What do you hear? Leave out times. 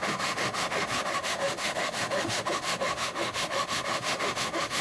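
Hand saw cutting through a thick green bamboo pole in quick, even back-and-forth strokes.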